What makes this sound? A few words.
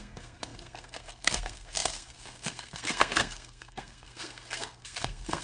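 shrink wrap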